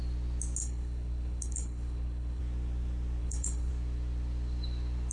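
Computer mouse button clicking: four quick pairs of clicks spread a second or two apart, over a faint low hum.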